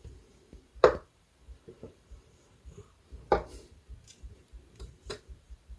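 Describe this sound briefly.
A few sharp clicks or taps over faint room tone.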